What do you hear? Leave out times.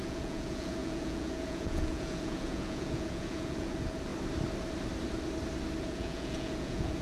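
Canal tour boat's motor running steadily: a constant hum over a low rumble.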